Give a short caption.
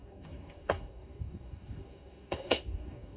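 Plastic plant pots clicking and knocking as they are handled during potting, about half a dozen sharp clacks.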